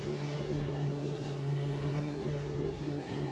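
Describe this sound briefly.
A river passenger boat's motor running steadily at cruising speed, a loud even drone that holds its pitch, with water rushing and spraying along the hull.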